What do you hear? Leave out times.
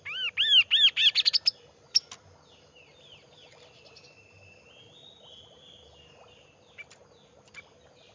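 Kaso-kaso bird singing actively.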